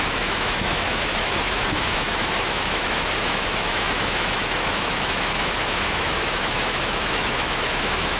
E Randoplh, Chicago, IL, USA - Plaza Level
Using a zoom recoding device, the sound of the sunken plaza water fountain
9 June, 11:51